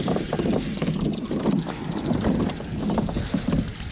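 Small waves lapping and slapping against a plastic fishing kayak's hull, irregular soft knocks over a steady wash of water and wind.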